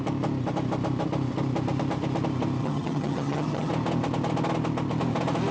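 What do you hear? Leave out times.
A drag-racing underbone motorcycle engine running loud and being revved in quick throttle blips, each falling back in pitch.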